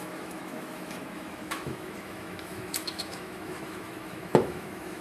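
A quiet room with a steady low hum and a few faint, sharp clicks and taps. One sharp thump comes about four seconds in.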